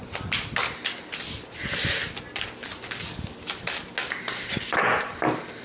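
A deck of tarot cards being shuffled overhand in the hands. Cards flick and slap against each other in quick, uneven runs of clicks, with two louder bursts about five seconds in.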